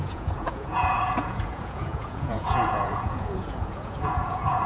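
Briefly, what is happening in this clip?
A recording played through a small outdoor push-button speaker box.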